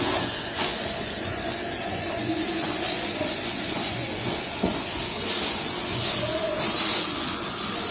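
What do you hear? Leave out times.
Water pouring in a steady stream into a cut-glass pitcher, filling it.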